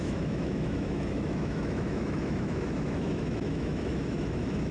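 Loud, steady drone of a propeller airplane's engine heard inside the cabin of a skydiving aircraft, a deep rumble with a faint steady hum over it.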